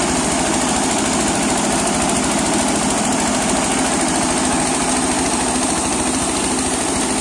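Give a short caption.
Small stationary diesel engine running steadily under load, driving a dry coffee huller that is hulling dried coffee cherries.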